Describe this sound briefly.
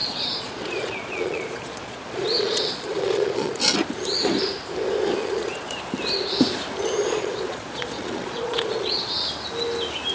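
Birds singing outdoors.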